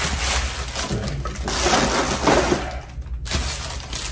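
Plastic and cardboard packaging crinkling and rustling as the inner shell of a camera box is pulled out, with one sharp snap about two and a half seconds in.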